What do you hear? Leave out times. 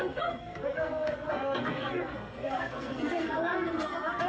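Several people talking at once: overlapping conversational chatter.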